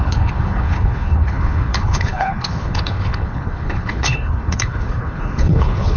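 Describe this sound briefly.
Small steel drum-brake springs and hardware clinking in the hands: a scattered series of light metallic clicks and jingles, some with a brief ring.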